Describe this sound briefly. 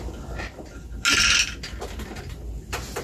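A small shuttle being passed by hand through the warp threads of a floor loom.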